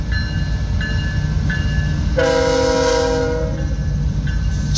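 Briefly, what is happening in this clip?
Air horn of a CSX diesel freight locomotive sounding five blasts, the fourth shorter than the rest, as the train approaches a road grade crossing. A low engine and wheel rumble builds underneath.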